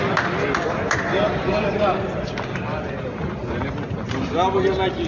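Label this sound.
table football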